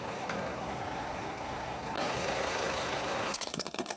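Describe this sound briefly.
Car tyre rolling over small plastic toys on concrete, crushing them with sharp cracks and snaps in several separate clusters, over a steady noise of the running car.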